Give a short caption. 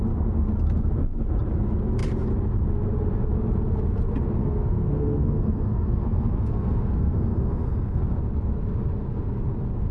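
Steady driving noise inside a diesel car's cabin at highway speed: a low road and engine rumble with a faint steady whine on top. A few light clicks break in here and there.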